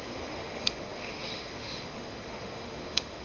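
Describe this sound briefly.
Steady outdoor background noise.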